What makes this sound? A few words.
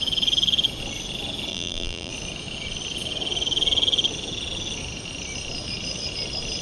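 night chorus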